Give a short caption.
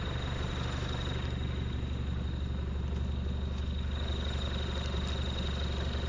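The diesel engine of an LKT forestry skidder idling steadily.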